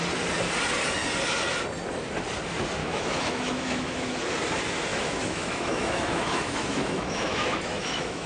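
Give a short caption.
Freight train of boxcars rolling past at trackside: a steady rumble and rattle of steel wheels over the rails.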